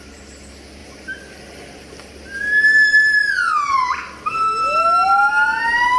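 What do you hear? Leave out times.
Gibbon calling in clear whistle-like hoots. Short notes come first.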